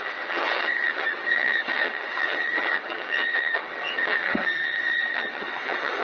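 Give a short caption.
Rally car at speed on a gravel road, heard from inside the cabin: the engine running hard under a steady din of tyre and road noise.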